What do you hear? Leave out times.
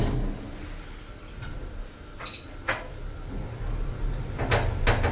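Lift car doors sliding shut.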